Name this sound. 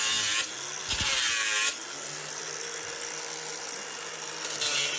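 angle grinder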